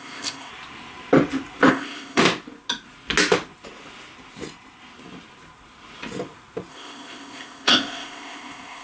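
Knocks and clunks of a birch log round being set into a small bench vise and clamped, with a cluster of loud knocks about one to three seconds in, a few lighter taps, and one sharp knock late on.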